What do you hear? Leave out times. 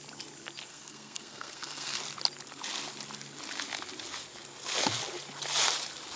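A cat eating wet canned tuna from a bowl: a steady run of small wet chewing and lapping clicks.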